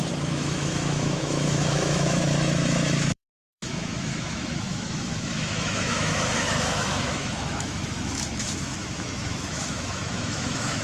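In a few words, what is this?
engine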